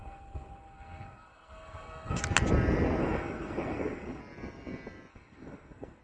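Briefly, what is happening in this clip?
Radio-controlled Kyosho Calmato model airplane's motor whining steadily high overhead, its pitch shifting a little as it flies.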